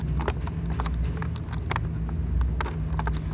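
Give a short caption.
Fingers picking at the taped seam of a cardboard toy box and handling plastic blister packaging: a run of irregular small clicks and crinkles over a low steady rumble.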